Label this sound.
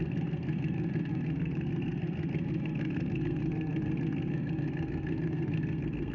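aircraft engine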